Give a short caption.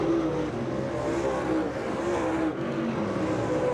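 A pack of dirt late model race cars at racing speed, their V8 engines running hard. Several engine notes overlap, each rising and falling in pitch as the cars accelerate out of the corners and pass by.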